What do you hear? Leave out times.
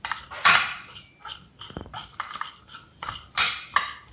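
Metal spoon clinking and scraping against a bowl in irregular strokes, with a few sharper knocks, while sliced okra is stirred with salt.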